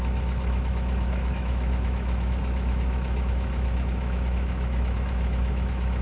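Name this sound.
forklift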